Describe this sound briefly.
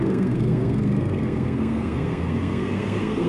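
Diesel engine of an intercity bus revving as it pulls away.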